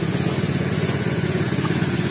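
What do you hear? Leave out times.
Small Robin engine running steadily with an even pulsing beat, driving the water pump that feeds water into the washing pool.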